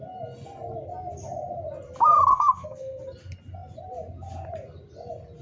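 Zebra dove (perkutut) cooing: a near-continuous run of low, rolling coos, with a much louder, higher-pitched call about two seconds in.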